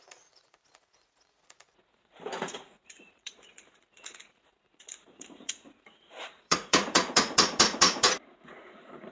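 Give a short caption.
Metal tools clinking and clattering against a small engine's friction drive clutch as it is worked loose.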